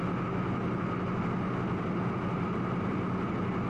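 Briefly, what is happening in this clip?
Ford Tri-Motor's three radial engines running at a steady cruise, a constant loud drone heard from inside the cabin.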